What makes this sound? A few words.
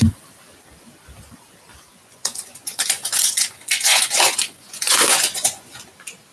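card pack wrapper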